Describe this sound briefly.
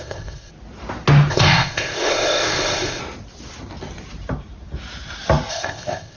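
Tableware and a tray being handled on a wooden table while a meal is cleared away.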